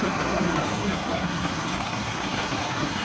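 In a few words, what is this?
diesel locomotive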